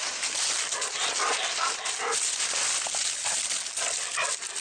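Dogs playing in dry fallen leaves, the leaves rustling and crunching under them, with a few short dog vocal sounds about one and a half seconds in and again near the end.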